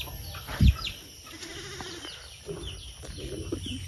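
An animal bleating twice, with small birds chirping in short falling notes throughout. A dull thump about a second in is the loudest sound.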